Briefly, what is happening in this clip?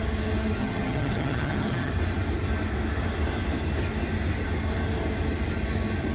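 Freight train boxcars rolling past, a steady noise of steel wheels running on the rails.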